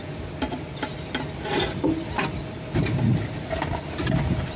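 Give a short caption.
Metal parts of a disassembled water pump clinking and scraping as they are handled, with several sharp clicks and a short run of light ticks, over a steady faint hum.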